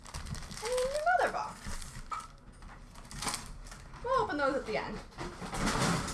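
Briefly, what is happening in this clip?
Foil-wrapped trading card packs crinkling and rustling as they are lifted out of a cardboard hobby box and stacked by hand, in uneven spells with short pauses.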